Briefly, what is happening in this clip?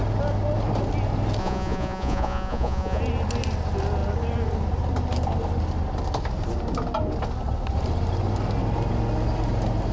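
Small utility vehicle's engine running with a steady low drone as it drives along a rough trail, with occasional knocks and rattles from the bumpy ride.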